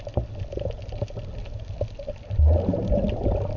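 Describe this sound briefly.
Sea water sloshing, gurgling and bubbling, heard underwater close to a swimmer doing front crawl.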